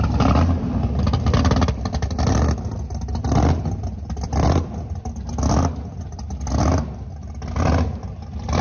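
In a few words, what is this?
truck engine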